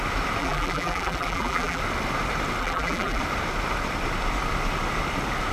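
Steady rush of fast, broken river water pouring over rocks, heard close from mid-stream.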